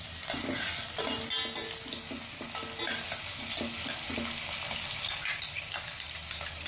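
Chopped onions sizzling in hot groundnut oil in a stainless steel pot, a steady frying hiss. A steel spoon scrapes and clinks against the pot as they are stirred, irregular strikes several times a second.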